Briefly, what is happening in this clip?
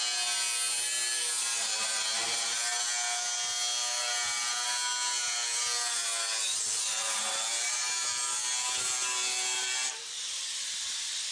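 Electric angle grinder with a cut-off disc cutting into a steel tank.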